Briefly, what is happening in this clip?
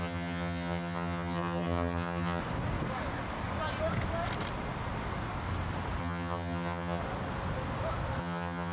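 Steady road traffic noise.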